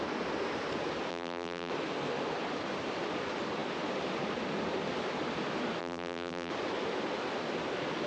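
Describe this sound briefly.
Steady rush of flowing creek water, an even hiss with no breaks or changes.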